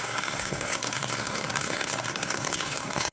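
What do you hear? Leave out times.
Dense electric crackling and sizzling, like continuous sparking, over a faint steady low hum.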